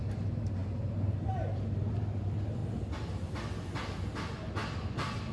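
Steady low hum, and from a little past halfway a regular run of short strokes, about two to three a second, as a large machete-like knife cuts tuna meat on a wooden chopping stump.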